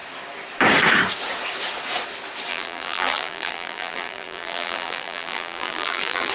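Sudden knocks and clatters, five in all, the loudest a sharp bang about half a second in that rings off briefly, the last two close together near the end.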